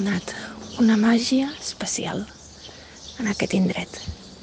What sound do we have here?
Guacimara Martínez
Record de la Plaça de l'Església
Remembrance of the Church Square
Brossart, Square, Bells, Esglesia, Remembrance, Church, Teacher, Bordils, Campanes